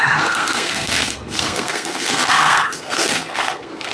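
A man breathing hard through his mouth, two long hissing breaths, the first at the start and the second in the middle: a reaction to the burn of a very spicy chip in his mouth.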